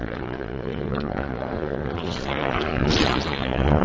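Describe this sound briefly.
Water splashing and rushing past a board-mounted action camera as a surfboard pushes through whitewash.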